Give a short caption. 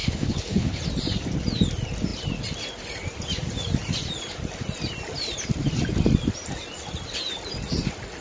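Many short, high chirps of small birds over the rush of a shallow, rocky river.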